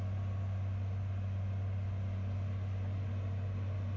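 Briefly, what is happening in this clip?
Diesel engine of heavy earthmoving machinery running with a steady low drone.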